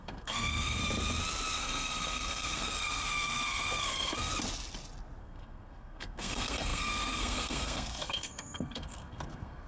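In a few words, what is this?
power drill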